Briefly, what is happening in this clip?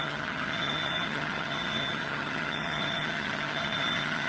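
Yanmar tractor's diesel engine running steadily in reverse while being winched out of mud.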